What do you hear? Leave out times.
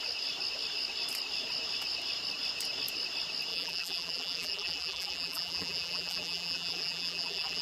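Night chorus of crickets: a steady, high, finely pulsing chirr. A few sharp clicks now and then.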